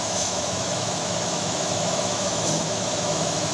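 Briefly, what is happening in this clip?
Compressed-air spray gun hissing steadily as it sprays PU lacquer onto a wooden door, over a steady machine hum.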